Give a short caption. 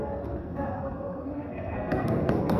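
Floorball players shouting and calling to each other in a large echoing sports hall, over frequent sharp knocks of sticks on the plastic ball and footfalls on the wooden court.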